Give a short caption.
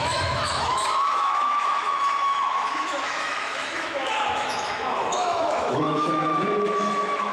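A basketball being dribbled and bouncing on a gym's wooden floor during live play, with players and spectators calling out, all echoing in the large hall.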